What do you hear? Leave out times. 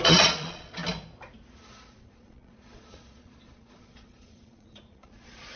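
Stainless steel mixing bowl clattering and knocking on a stone countertop as fried Brussels sprouts are seasoned and tossed in it, with a pepper grinder grinding over the bowl.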